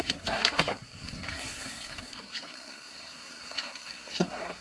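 Spinning fishing reel being cranked in short spells as the angler pumps the rod against a big jack crevalle on heavy drag, over a low rumble. There is one sharp knock about four seconds in.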